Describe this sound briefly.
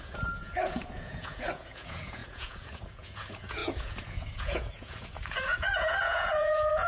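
Chickens clucking and calling.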